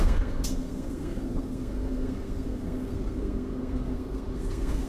City of Brussels, Belgium - Metro between De'Brouckere and Gare Centrale
The Metro recorded with EDIROL R-09.